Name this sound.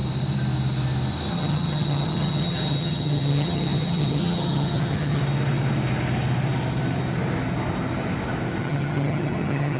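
freight train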